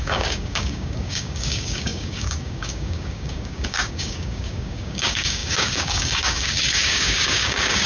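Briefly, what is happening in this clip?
Clear plastic shrink-wrap being torn and peeled off a hardcover book.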